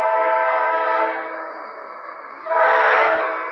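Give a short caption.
Horn of a CSX GE CW44AC (AC4400CW) diesel locomotive sounding for a grade crossing.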